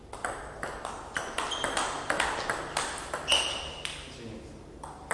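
Table tennis rally: the ball clicks off the rackets and the table in quick succession for about three seconds. A short high squeak follows, then a few single clicks near the end.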